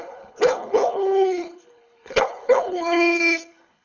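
Golden retriever howling in two bouts: each begins with short sharp barks and draws out into a long, held howl, with a brief pause about two seconds in between them.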